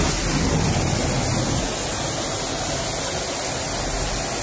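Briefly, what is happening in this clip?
Carpet-cleaning extraction wand working the carpet: its spray and vacuum suction make a steady, loud hiss.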